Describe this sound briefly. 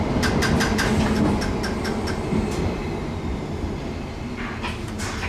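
Bakerloo line 1972 Mk2 Stock tube train slowing into a station, heard from inside the carriage.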